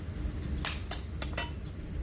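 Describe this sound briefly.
Metal spoon mixing raw chicken pieces on a ceramic plate.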